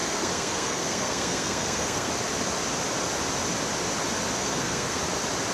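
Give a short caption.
Steady rush of a fast mountain headwater stream: an even, unbroken hiss of tumbling water.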